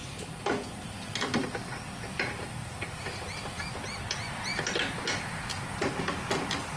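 Scattered sharp clicks and knocks of hands working the ride-on mower's front wheel and tie rod steering linkage. About four seconds in, a small bird chirps a quick run of short rising-and-falling notes in the background.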